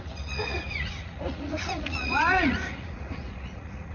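Bird calls: a few short calls that rise and fall in pitch, the loudest about two and a half seconds in, over faint background voices.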